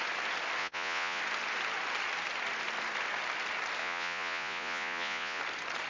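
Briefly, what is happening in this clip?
Large audience applauding steadily.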